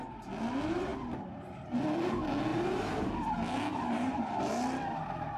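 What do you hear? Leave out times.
Car drifting in circles.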